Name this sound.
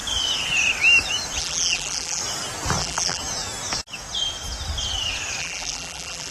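birds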